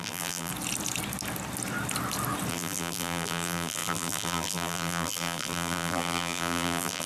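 Baking soda and water poured from a plastic cup onto the top of a car battery, spattering and dripping in many small scattered ticks and splashes, over a steady low background hum.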